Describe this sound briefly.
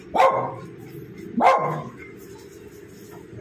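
A dog barking.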